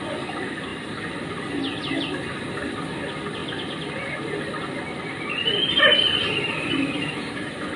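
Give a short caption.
Steady rushing background noise like running water.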